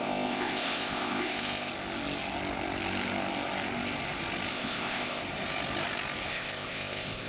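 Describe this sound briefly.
MD 600N helicopter running steadily: the high, steady whine of its Allison 250 turboshaft engine over the rotor's noise.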